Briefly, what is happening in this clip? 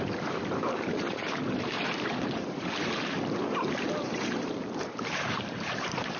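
Wind buffeting the microphone over choppy water, with small waves slapping and splashing irregularly against a kayak hull.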